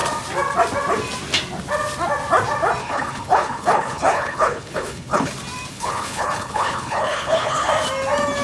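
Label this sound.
animal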